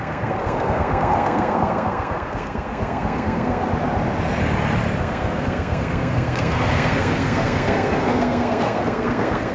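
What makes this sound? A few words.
motorcycle engine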